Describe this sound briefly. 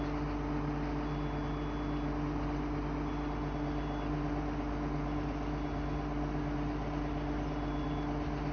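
Hyundai R215L excavator's diesel engine running just after start-up, holding a steady idle.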